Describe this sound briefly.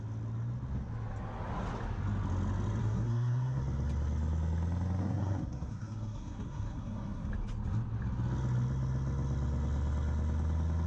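Scania R500's V8 diesel with straight open exhaust pipes, running under load as heard inside the cab. The deep engine note dips briefly at several gear changes.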